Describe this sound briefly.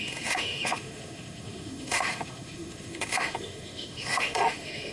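Cleaver chopping garlic and spring onion on a wooden cutting board.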